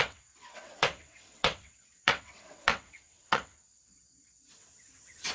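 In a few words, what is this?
hammer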